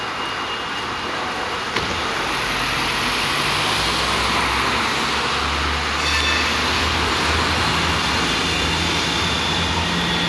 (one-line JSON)
{"title": "Mathenesserlaan, Rotterdam, Netherlands - Tram stop", "date": "2020-10-29 13:00:00", "description": "trams, cars, motorcycles.", "latitude": "51.91", "longitude": "4.46", "altitude": "3", "timezone": "Europe/Amsterdam"}